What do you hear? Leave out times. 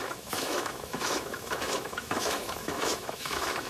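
Cashew nuts in their shells roasting in a wide pan over an open wood fire, crackling and popping steadily as the shells burn.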